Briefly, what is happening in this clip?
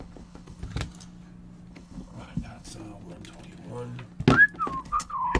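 Aluminium briefcase-style card case being handled and opened: small clicks and knocks from its metal latches and lid, with a few louder clacks.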